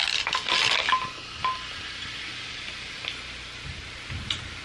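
A drink poured from a plastic bottle into a stainless-steel tumbler for about the first second, then two light ringing clinks. A faint steady hiss follows, with a couple of small ticks.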